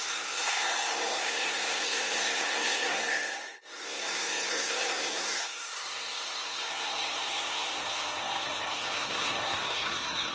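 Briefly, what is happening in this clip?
A 4.5-inch angle grinder spinning a metal shrinking disc against the bare steel of a car's front valance, using friction to heat a low spot so the metal will shrink as it cools.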